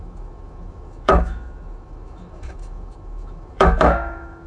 Sound effects > Objects / House appliances
A metal bucket picking up and putting down.